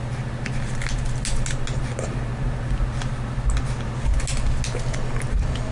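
Light, irregular clicks and taps from working at a computer drawing desk, over a steady low hum. A few soft low thumps come in the second half.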